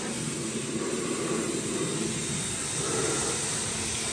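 Pressure washer running, its water jet hissing steadily against the mud-caked underside of a pickup truck, over the constant hum of the washer's motor.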